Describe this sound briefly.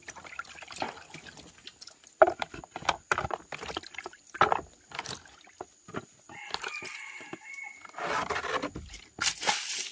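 Water sloshing and splashing in a plastic basin as hands scrub and rinse peeled root vegetables, coming in irregular bursts with louder splashes and pours now and then.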